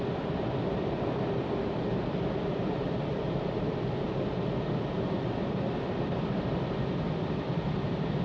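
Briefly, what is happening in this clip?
Automatic car wash running, heard from inside the car cabin: a steady, even rushing rumble that does not let up.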